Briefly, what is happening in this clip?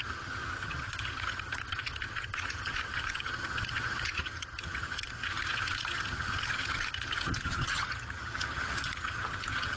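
Rushing whitewater of a river rapid around a kayak, with paddle blades splashing and sharp spatters of spray.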